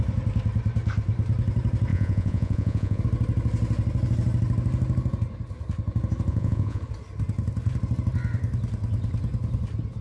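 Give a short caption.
1958 Royal Enfield G2 Bullet's single-cylinder four-stroke engine idling with an even, pulsing thump.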